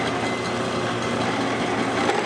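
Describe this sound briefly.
Drill press running with a 3-inch Forstner bit boring a deep hole into a wooden block: a steady cutting noise over the motor's hum.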